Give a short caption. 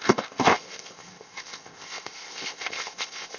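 Unpacking a chop saw from its box: cardboard and packing being pulled out, plastic wrap rustling, and scattered knocks as parts and the saw are set down on the bench.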